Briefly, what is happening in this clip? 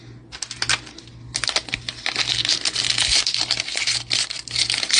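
Shiny plastic wrapper of a Mosaic football trading card pack being torn open and crinkled by hand.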